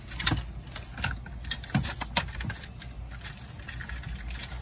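Scattered light plastic clicks and taps as a radio and AC control trim panel is handled and fitted into a BMW F30's centre dashboard, over a steady low hum.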